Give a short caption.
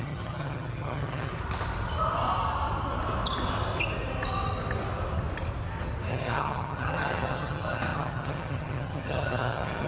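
Badminton play in a large, echoing hall.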